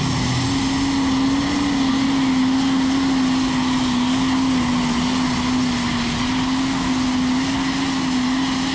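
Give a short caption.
Diesel super stock pulling tractors at full throttle under load. The first engine's pitch holds high.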